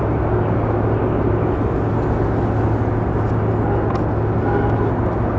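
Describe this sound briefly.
Steady background noise with a constant low hum, and a few faint light clicks as small spacers are fitted into the rim of a clear acrylic skylight dome.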